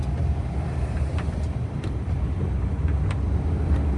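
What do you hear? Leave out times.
Truck engine running steadily at low road speed, heard inside the cab as a low drone, with a few scattered light clicks.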